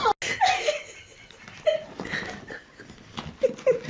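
A person laughing in short, scattered bursts of giggling.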